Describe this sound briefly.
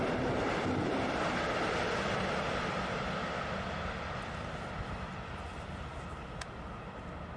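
Electric train passing along the track.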